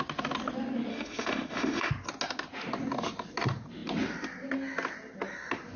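Small plastic doll figure and plastic dollhouse parts clicking and tapping as a hand moves the figure through the toy house: a string of light, irregular clicks.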